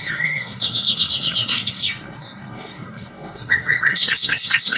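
Common nightingale (Luscinia megarhynchos megarhynchos) singing: a rapid run of down-slurred notes, a few thin high whistles, then a loud fast series of sharp notes near the end.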